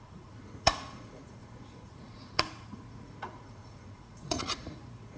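Metal kitchen tongs clicking and tapping against a ceramic plate while fried plantain pieces are set down: a few separate sharp clicks, with a short cluster of them near the end.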